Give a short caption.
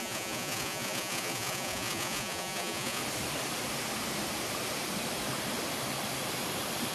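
Waterfall pouring down a rock face: a steady, full rush of falling water.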